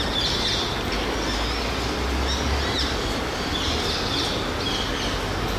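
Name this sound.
bird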